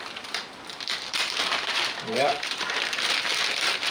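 Thin clear plastic parts bag crinkling as it is handled and opened, quieter at first and turning into a dense crackle from about a second in.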